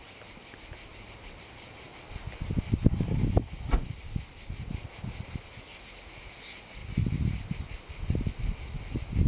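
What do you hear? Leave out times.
Cicada orni cicadas singing.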